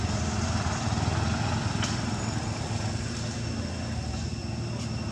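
Motor vehicle engine running steadily with a low hum, with a faint click about two seconds in.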